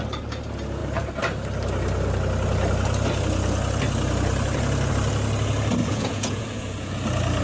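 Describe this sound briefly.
Mahindra 265 DI tractor's three-cylinder diesel engine running under load while pulling a loaded scraper bucket through sand, its loudness swelling and easing several times as the load changes.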